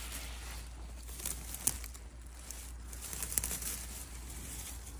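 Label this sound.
rustling vegetation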